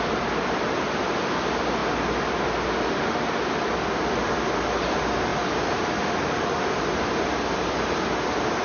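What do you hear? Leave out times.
Car wash tunnel sounds: a steady rush of water sprays and running wash equipment, with faint steady hums underneath.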